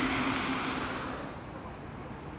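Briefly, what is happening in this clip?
A heavy vehicle passing close by.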